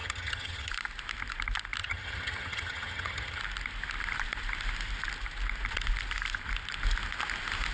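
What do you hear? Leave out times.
Orange 223 downhill mountain bike ridden at speed down a wet, rough trail, heard from a helmet camera: constant rattling knocks and clicks from the bike over the bumpy ground, over a steady rush of tyre and wind noise.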